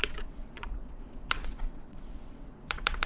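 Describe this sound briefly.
Akko CS Matcha Green tactile mechanical switches, lubed with Krytox 205g0, in a KBD67 Lite with a polycarbonate plate and GMK ABS keycaps, typed on quickly and continuously.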